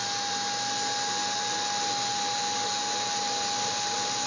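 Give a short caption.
Cordless drill boring a 13/64-inch pilot hole down through a wooden model-airplane wing.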